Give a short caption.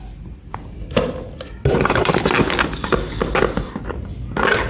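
Small scissors snipping through a sheet of white HVS printer paper.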